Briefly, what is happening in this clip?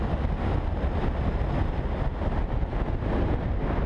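BMW R45's air-cooled flat-twin boxer engine running under way, with heavy wind noise from riding.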